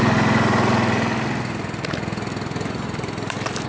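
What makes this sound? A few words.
engine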